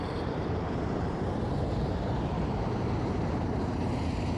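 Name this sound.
outdoor ambience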